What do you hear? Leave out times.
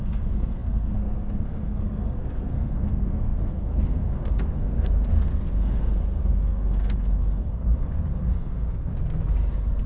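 DAF truck's diesel engine and road noise rumbling steadily inside the cab.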